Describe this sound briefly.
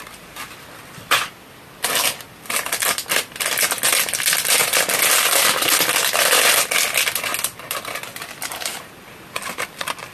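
A plastic shopping bag crinkling and rustling as it is rummaged through.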